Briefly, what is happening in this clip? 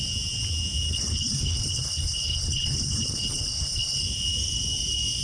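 Forest insects shrilling in a steady, high-pitched drone, with a low rumble underneath.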